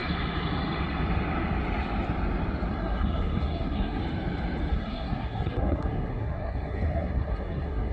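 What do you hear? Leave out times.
Jet airliner engines running.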